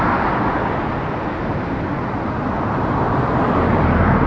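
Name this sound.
car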